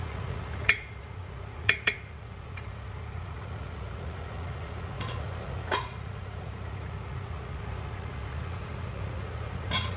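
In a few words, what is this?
cooking pot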